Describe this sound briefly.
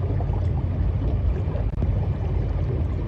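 Steady low rumble of a motorboat under way.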